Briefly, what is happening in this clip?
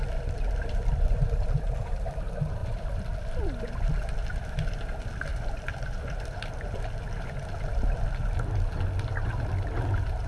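Muffled underwater water noise picked up by a submerged camera: steady sloshing and bubbling with a low rumble and scattered faint clicks.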